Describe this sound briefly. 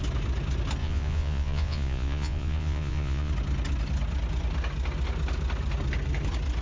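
UTB 445 tractor's four-cylinder diesel engine running steadily at idle, heard from inside the cab, with a few short light knocks.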